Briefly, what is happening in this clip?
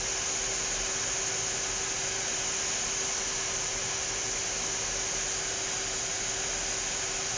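Steady jet engine and rushing-air noise inside the cockpit of a Blue Angels F/A-18 Hornet in flight: a loud, even hiss with a steady hum underneath.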